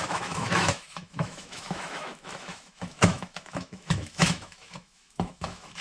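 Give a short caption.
Cardboard shipping box being opened and its packing handled.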